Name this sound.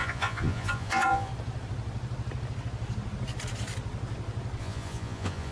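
car engine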